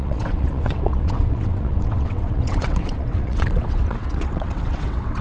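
Low, steady rumble of wind buffeting the microphone, with many short, sharp ticks and chirps scattered irregularly over it.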